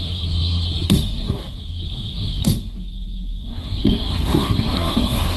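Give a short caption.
Scattered faint clicks and rustles of hands handling a T-con board's flat ribbon cable and its metal connector, over a faint steady high whine.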